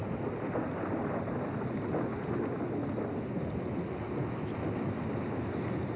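Steady rushing, rumbling noise of a storm wind, swelling up at the start and then holding.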